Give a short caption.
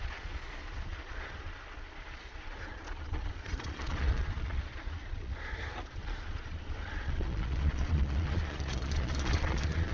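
Wind buffeting the microphone while riding a mountain bike downhill, over the rumble and rattle of the tyres on the trail.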